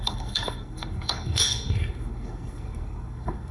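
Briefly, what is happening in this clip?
A few light metallic clicks and ticks from the VANOS unit, timing chain and sprockets being worked into place by hand on a BMW M50 cylinder head.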